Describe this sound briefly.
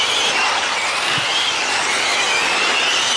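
Several electric 1/8-scale GT RC race cars running at speed, their brushless motors whining in overlapping tones that rise and fall in pitch as the cars accelerate and slow for the corners.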